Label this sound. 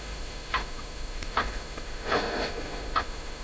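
clock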